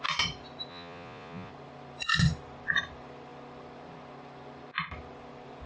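Spatula knocking against a nonstick frying pan: three sharp clacks about two and a half seconds apart, the middle one loudest, over a faint steady hum.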